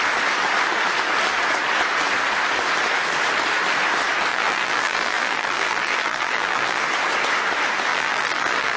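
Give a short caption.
Audience applauding steadily.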